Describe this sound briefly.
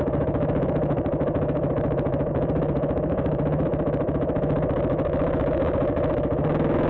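Dirt bike engine running close to the microphone, ticking over steadily.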